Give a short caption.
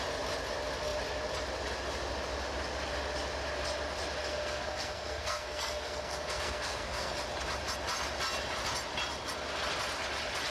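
Freight train passing: a GE ES44AC diesel locomotive working as a mid-train helper goes by first.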